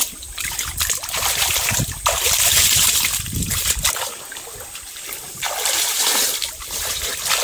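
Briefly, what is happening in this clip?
River water splashing and sloshing in irregular bursts as a person wades and swims chest-deep through it.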